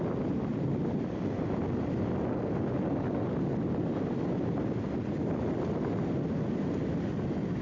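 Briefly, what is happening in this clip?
Kubota compact excavator's diesel engine running steadily while the operator works the arm.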